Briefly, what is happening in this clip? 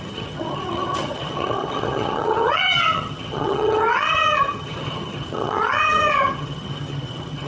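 Male Bengal cat in heat calling for a female.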